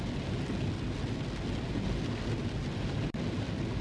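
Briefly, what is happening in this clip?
Heavy rain drumming on a car's roof and windshield, heard from inside the moving car, over a steady low rumble of tyres on the wet road.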